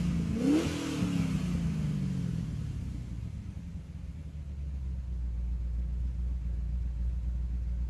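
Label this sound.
car exhaust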